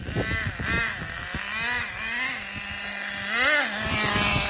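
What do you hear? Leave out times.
Traxxas Nitro Rustler's Pro 15 two-stroke nitro engine idling and revving hard several times, its pitch climbing and falling with each burst of throttle.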